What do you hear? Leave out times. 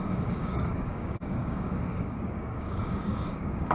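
Vehicle noise.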